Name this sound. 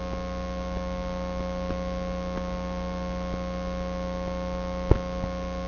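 electrical hum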